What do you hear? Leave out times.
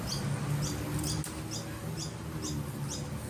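Backyard chickens clucking in the background, with many short high chirps and a few sharp clicks and rustles.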